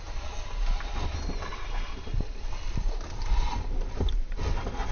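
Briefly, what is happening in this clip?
Micro-scale RC rock crawler (Axial SCX24 Jeep Gladiator) crawling over a rock course: its small electric drivetrain is running while the tires scrape and grind on the rocks. A few sharper knocks come as it climbs and drops.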